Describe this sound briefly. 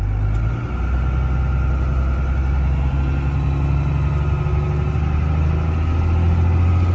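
LLY Duramax 6.6-litre V8 turbodiesel running steadily as the truck drives, heard from inside the cab.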